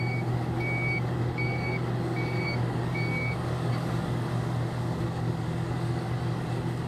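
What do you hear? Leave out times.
Rice combine harvester's engine running steadily.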